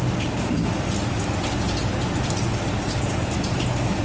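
Long knife slicing through a block of raw fish fillet onto a plastic cutting board: faint scattered ticks and wet crackle over a steady low hum.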